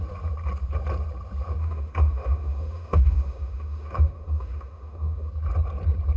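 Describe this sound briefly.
Water rushing and splashing along the hulls of a Futura trimaran under sail, heard close to the water over a steady low rumble.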